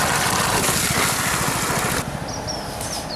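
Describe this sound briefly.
A small petrol-engine water pump runs with a steady hum while water from its hose sprays and splashes into plastic tubs.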